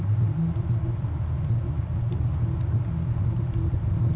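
A steady, loud low rumble with a droning hum throughout, like a motor running.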